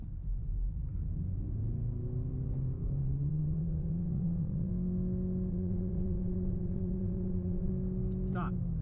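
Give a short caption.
Honda Clarity accelerating hard from a standstill, heard from inside the cabin.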